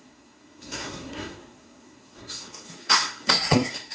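Dishes and cutlery clattering in an open dishwasher rack as it is rummaged through for a spoon: a soft rustle about a second in, then several sharp clinks with a brief metallic ring in the last second or so.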